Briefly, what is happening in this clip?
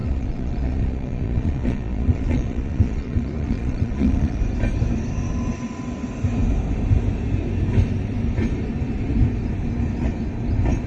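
LHB passenger coaches of an Indian train rolling past on the rails: a steady rumble of wheels on track.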